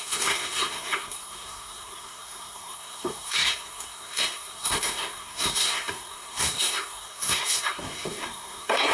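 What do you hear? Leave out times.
Kitchen knife chopping bell peppers on a wooden chopping board: irregular knocks of the blade against the board.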